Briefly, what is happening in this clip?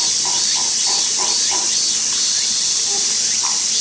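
Steady high-pitched drone of insects, with flamingos calling over it.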